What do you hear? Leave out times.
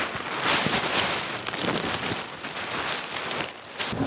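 Thin plastic wrapping being pulled off a mattress, rustling and crinkling in long swishes.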